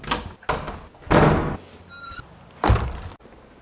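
A series of door clunks and thuds, a door being handled and shut, the loudest thud about one and a half seconds in and another near three seconds. A brief high chirp sounds between them, about two seconds in.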